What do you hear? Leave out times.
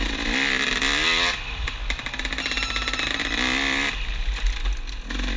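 Enduro dirt bike engine close up, heard from the rider's helmet: revving up and dropping back over and over as the rider throttles and shifts along the trail.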